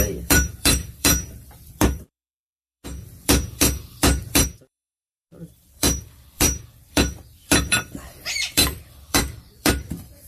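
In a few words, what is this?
blacksmith hammer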